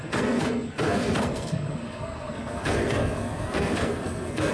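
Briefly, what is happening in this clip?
Sawmill machinery running with a steady hum, broken by frequent, irregular clunks and knocks.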